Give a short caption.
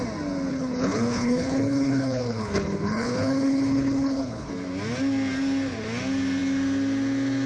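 Ski-Doo Freeride 850 snowmobile's two-stroke twin engine revving up and down over and over under throttle, with stretches held at steady high revs.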